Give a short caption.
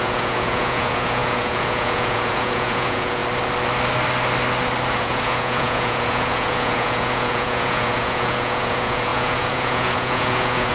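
A small aircraft engine running steadily in flight, with wind rushing over the microphone.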